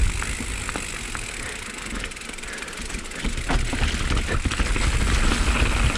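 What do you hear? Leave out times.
Mountain bike rolling downhill over a leaf-covered dirt trail.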